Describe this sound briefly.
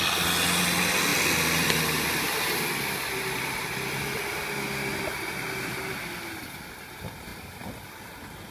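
Kubota M6040SU tractor's diesel engine running under load as it drags a rotary tiller through deep paddy mud.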